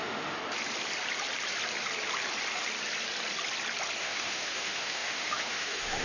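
Water trickling and splashing down a textured wall fountain, a steady rushing patter that starts suddenly about a second in. A low steady hum comes in near the end.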